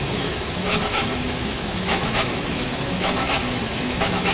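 A lemon being grated on a stainless steel box grater for zest: faint, quick scraping strokes, mostly in pairs about a second apart.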